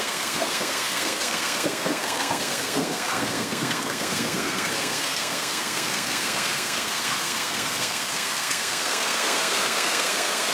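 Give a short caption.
Heavy rain falling steadily, with water pouring off the eaves of clay-tile roofs.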